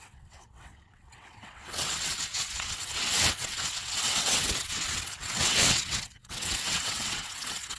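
Loud, close crinkling and crunching rustle that starts about one and a half seconds in and carries on in a dense run of crackles.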